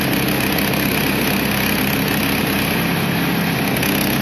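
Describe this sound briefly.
Small petrol engine running steadily, driving the beater drum of a multi-crop legume thresher as dry stalks are fed into it.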